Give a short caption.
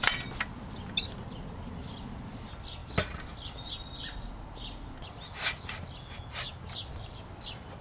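Scattered clicks and knocks from a folding bicycle repair stand being set up, its legs spread and telescoping post raised and clamped. Birds chirp in short high calls between the knocks.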